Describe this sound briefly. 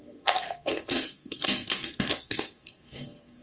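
A quick run of small, sharp clicks and knocks as a small glass cosmetic bottle is handled and set down among other bottles on a tabletop.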